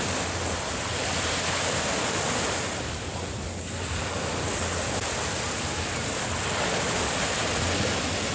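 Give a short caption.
Small Mediterranean waves breaking on a sandy beach and washing up the shore.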